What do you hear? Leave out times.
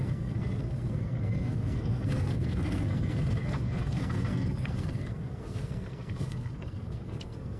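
Car driving on a rough dirt road, heard from inside the cabin: a steady low rumble of engine and tyres with scattered clicks and rattles from the bumpy surface.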